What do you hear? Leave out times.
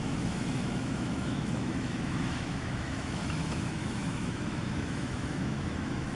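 Steady low rumbling background noise, even throughout, with no distinct animal sounds standing out.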